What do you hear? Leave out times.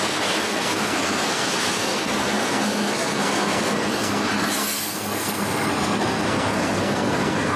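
Freight cars of a mixed manifest train (tank cars, boxcars and covered hoppers) rolling past, a steady loud din of steel wheels on the rails.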